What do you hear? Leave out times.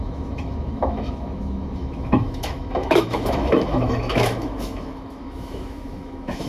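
Double-decker bus heard from inside.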